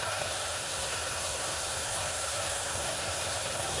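Airbrush spraying thinned acrylic paint: a steady, even hiss of air and paint, with a steady low hum beneath it.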